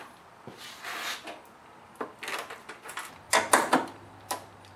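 A plastic engine shroud being fitted and fastened with a ratchet and socket: a few separate clicks and knocks of plastic and metal tool, with a quick cluster of clicks about three and a half seconds in.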